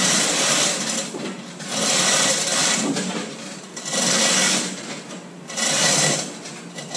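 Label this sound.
mechanical clatter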